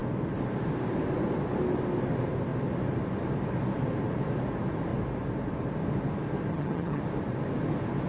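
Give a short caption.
Steady driving noise heard from inside the cabin of a Jeep Avenger with the 1.2-litre three-cylinder petrol engine: an even road and tyre rumble mixed with engine hum, with no changes in pace.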